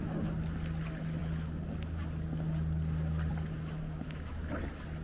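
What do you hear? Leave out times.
Boat engine running steadily, a low droning hum.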